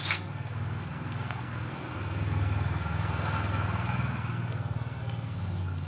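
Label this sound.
vehicle engine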